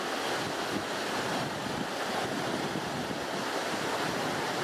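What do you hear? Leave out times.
Mountain torrent and waterfall rushing steadily.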